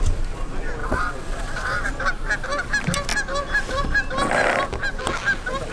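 A flock of geese honking, many short calls overlapping in quick succession, with a brief rustling noise about four seconds in.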